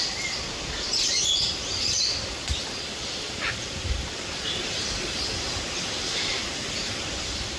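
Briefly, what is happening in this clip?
Mixed birds calling in dense forest.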